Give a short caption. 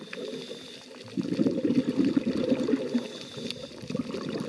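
A scuba diver breathing through a regulator, heard underwater.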